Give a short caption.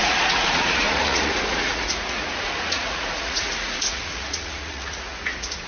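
Steady rain falling, with scattered sharp drips.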